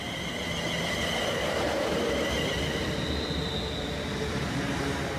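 Class 360 electric multiple unit running past close by. The sound swells to a peak about one and a half seconds in and then eases, with a rumble under several steady high-pitched whining tones.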